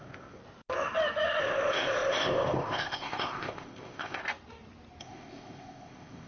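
A rooster crowing once, about a second in: one long call held for about two seconds and falling slightly at the end. A few sharp clicks land during and just after the crow.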